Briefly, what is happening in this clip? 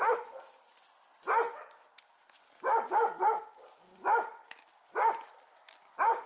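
An animal barking over and over.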